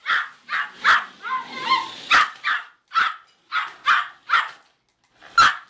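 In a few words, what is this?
dog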